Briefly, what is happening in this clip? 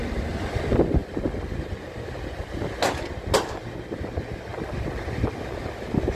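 A car driving, heard from inside through an open window: uneven low rumble of tyres, engine and wind, with scattered knocks and clicks from bumps.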